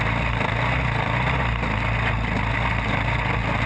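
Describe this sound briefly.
ATV engine running hard at trail speed.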